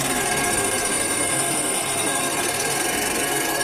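Tosiba fish-shocking inverter with added cooling fans running under a test load in cable-pull mode, making a steady rushing noise with a thin high whine. It runs evenly without faltering, which shows the high-frequency upgrade is stable under load.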